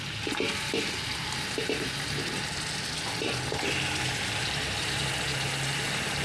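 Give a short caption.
Raw mutton pieces going into hot desi ghee in a large steel pot.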